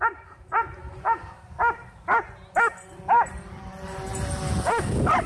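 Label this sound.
dog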